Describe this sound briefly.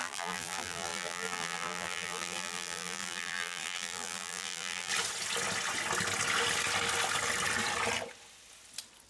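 Water poured from a plastic bucket into a sump pit, splashing and rushing onto the standing water at the bottom as the pit is filled to test the pump.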